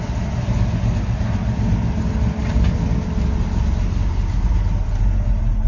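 Small-block Chevy V8 with a mild cam idling steadily, with no valve-train ticking: stiffer valve springs have cured lifters that were losing contact with the camshaft. The engine is briefly louder near the end.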